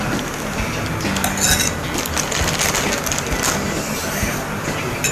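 Clear plastic bag crinkling as noodles are tipped out of it, with light clicks and clinks of chopsticks against a bowl that come thickest in the middle.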